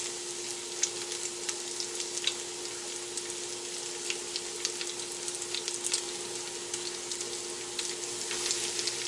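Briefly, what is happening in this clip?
Oil sizzling in a cast-iron skillet where a potato cake is frying, with many sharp scattered pops.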